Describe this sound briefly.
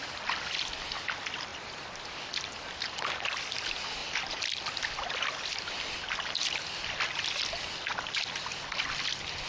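Kayak paddling on calm water: the paddle blades dip in and drip, giving a continual run of small splashes and trickles at an uneven pace.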